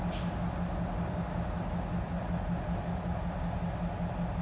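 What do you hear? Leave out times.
Utah Railway GP38-3 diesel-electric locomotive's EMD two-stroke engine running steadily with a constant low drone.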